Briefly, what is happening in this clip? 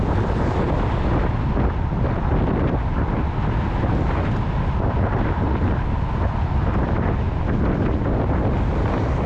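Steady wind and road rumble from riding a Segway GT2 electric scooter.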